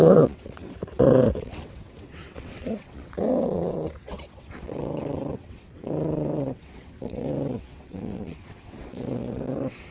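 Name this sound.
dog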